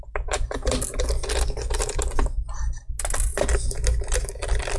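Irregular small clicks and taps of a screwdriver working out the screws that hold the plastic speaker module in a Lenovo ThinkPad T460s chassis, with the speaker handled as it comes loose. There is a short pause a little past halfway.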